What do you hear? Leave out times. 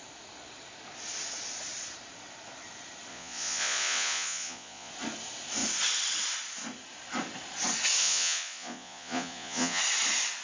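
LMS Princess Royal class 4-6-2 steam locomotive No. 6201 Princess Elizabeth working under steam.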